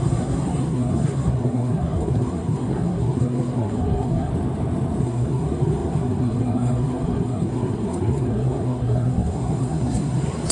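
Steady car-cabin rumble of engine and tyres while the car climbs a steep mountain grade, with a few faint ticks near the end.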